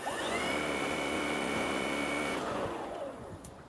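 Battery-electric snow thrower's motor and auger switched on with the bail bar. It spins up with a quick rising whine, runs steadily for about two seconds, then winds down with a falling pitch once the bar is released.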